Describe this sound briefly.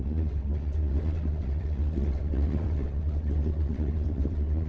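Inside a passenger coach of a train running on the rails: a loud, steady low rumble of wheels and running gear, with scattered knocks as the wheels pass over rail joints.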